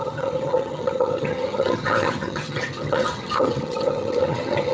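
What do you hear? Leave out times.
Three-bladed razor scraping over a lathered scalp in several short strokes, over a faint steady hum.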